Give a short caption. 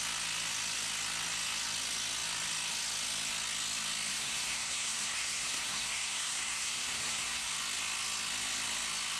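Cordless HART 20V impact driver hammering steadily without a break, driving a 6-inch, 1/2-inch lag screw into a log. The tool is struggling: it lacks the power to sink a 6-inch lag screw, and the screw stalls short of seating.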